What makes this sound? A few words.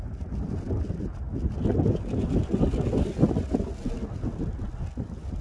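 wind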